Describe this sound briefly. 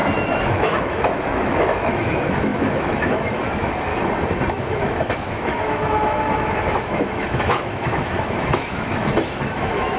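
Express passenger train with LHB coaches running along the track: a steady loud rumble, with the wheels clicking over rail joints every now and then.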